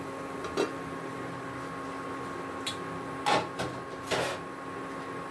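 Steady hum of a running induction cooktop, with a few short knocks and clatters from handling utensils and cookware. The loudest knock comes about three and a half seconds in.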